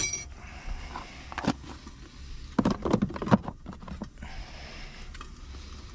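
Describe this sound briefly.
Eggs and sausages sizzling in a frying pan, with a dozen or so sharp clinks and knocks of a utensil against the pan at uneven intervals.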